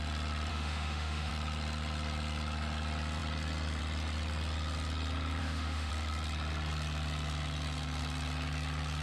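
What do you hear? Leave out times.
An antique tractor's engine running steadily and loudly, its pitch shifting slightly a couple of times.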